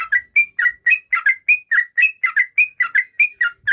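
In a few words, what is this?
bulbul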